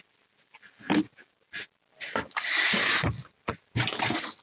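A cardboard trading-card box being handled and opened on a table: scattered light clicks and knocks, a short rustling scrape or tear of cardboard about two and a half seconds in, then a few more clicks.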